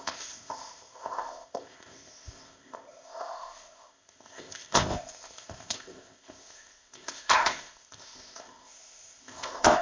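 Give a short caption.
A partly filled plastic water bottle is flipped and hits a plastic cup and a wooden table.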